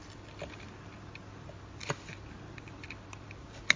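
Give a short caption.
Handling noise from a wire-wrapped metal fishing-hook rig and pliers: light scratching and rustling, with about half a dozen sharp clicks spread through. A faint steady low hum runs underneath.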